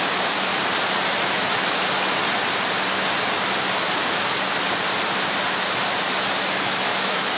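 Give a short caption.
Heavy rain falling on a corrugated metal roof, a loud, steady, dense hiss that does not let up.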